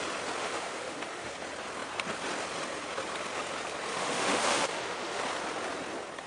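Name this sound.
waves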